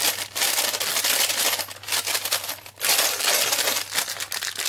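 Clear plastic bags of small metal screws and nuts crinkling as they are handled, in two busy stretches with a short pause about three seconds in.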